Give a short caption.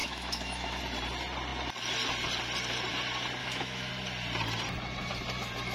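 Komatsu D21P bulldozer working: its diesel engine running steadily under a rattling clatter of the steel tracks and machinery.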